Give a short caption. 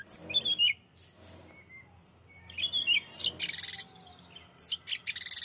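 Caged male hill blue flycatcher (tledekan gunung) singing in full voice: quick, varied phrases of high chirps and trills, broken by short pauses.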